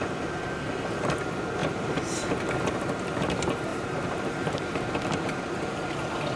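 A vehicle driving along, heard from inside: steady engine and road noise with scattered clicks and rattles.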